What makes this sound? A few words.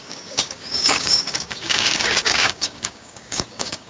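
bird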